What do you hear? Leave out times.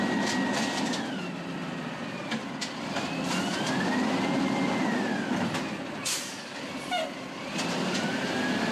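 Peterbilt automated side-loader garbage truck working its lifting arm: the engine revs up in three surges while the hydraulics whine, sliding up and down in pitch. A steady whine follows, broken by sharp clanks and bangs of the cart being lifted and shaken out into the hopper.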